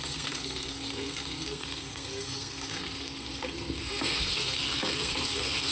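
Sliced onions and green chillies frying in hot oil in a kadhai, a steady sizzle that grows louder about three and a half seconds in, while a spatula stirs them with light scrapes against the pan.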